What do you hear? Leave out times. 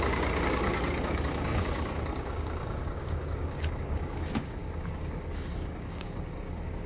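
Scania P114 truck's 380 hp inline-six diesel idling steadily.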